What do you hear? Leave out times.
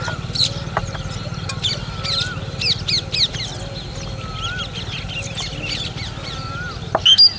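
Birds calling: many short chirps and whistled sweeping notes.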